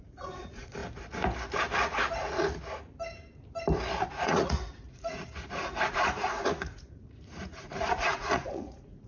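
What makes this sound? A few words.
knife chopping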